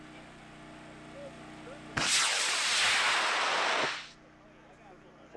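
I-236 high-power rocket motor burning at liftoff: a sudden loud rushing noise that starts about two seconds in, holds for about two seconds, then fades out.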